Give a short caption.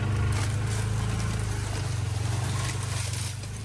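Vehicle engine running under load.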